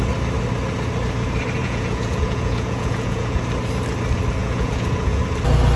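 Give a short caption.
A vehicle engine idling steadily, a low even hum.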